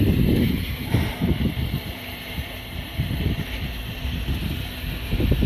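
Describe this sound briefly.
C11-class steam tank locomotive standing in steam.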